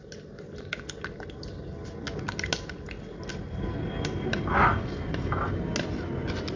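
Metal spoon stirring thick yogurt in a plastic tub, with light clicks of the spoon against the tub and wet squishing of the yogurt, a little louder about four and a half seconds in as the yogurt is scooped out.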